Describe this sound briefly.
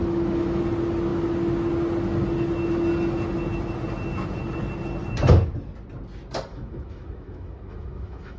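Sliding doors of a Siemens Desiro RABe 514 commuter train: a sharp knock as they open.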